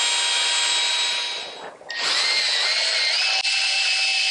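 Cordless drill motor whirring steadily at speed while drilling a small pilot hole in an engine case. About two seconds in it winds down and stops briefly, then starts again and runs on, its pitch shifting slightly.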